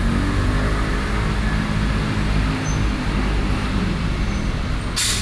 瑠公公園, Xindian District, New Taipei city - Chat
A few old people in the chat, Traffic Noise, Zoom H4n+ Soundman OKM II
New Taipei City, Taiwan, 28 June 2012